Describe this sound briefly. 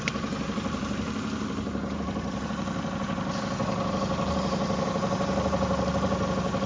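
Mercury outboard motor running steadily at trolling speed.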